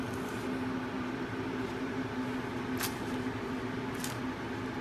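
Steady mechanical hum with a constant low tone, like a fan or air-conditioning unit running, with a few short, faint, high-pitched ticks: a couple near the start, one about three seconds in and one about four seconds in.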